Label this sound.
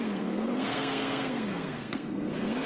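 car engine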